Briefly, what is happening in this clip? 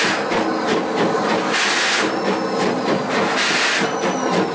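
Three-cylinder Bulleid Light Pacific steam locomotive 34046 Braunton getting away from a station, heard from a carriage behind it.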